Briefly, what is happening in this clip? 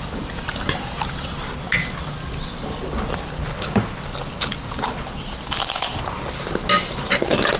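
Close-up eating sounds: chewing and crunching of fried chicken and fried rice, with a metal spoon clinking and scraping on the plate.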